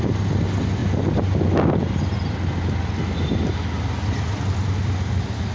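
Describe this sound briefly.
Auto-rickshaw (tuk-tuk) engine running steadily with a constant low hum as it drives through town traffic, heard from inside the open passenger cab.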